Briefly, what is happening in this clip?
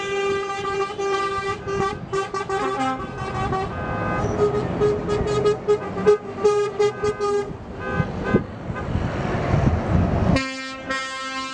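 Convoy of heavy trucks passing, sounding air horns in long, overlapping blasts of several pitches at once.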